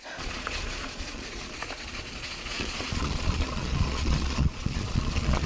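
Mountain bike rolling down a dirt and leaf-covered singletrack: tyre and trail noise with small rattles and knocks, under a low rumble that grows louder about two and a half seconds in.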